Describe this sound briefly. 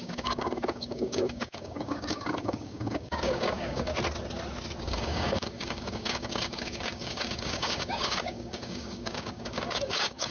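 A screwdriver and hands working on the plastic back cabinet of a Philips CRT television as it is unscrewed and opened: scattered clicks, ticks and knocks.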